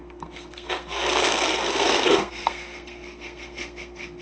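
A rough rubbing noise about a second and a half long, over a faint steady hum.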